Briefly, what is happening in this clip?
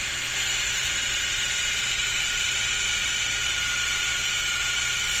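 Terrarium misting system spraying fine mist through its nozzle: a steady high hiss with a faint whine in it, and a few faint clicks.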